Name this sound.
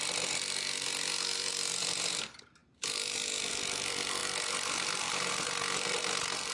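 impact driver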